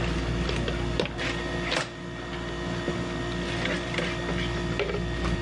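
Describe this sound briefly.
Plastic blender jar and cup knocking on the counter a couple of times while a smoothie is poured.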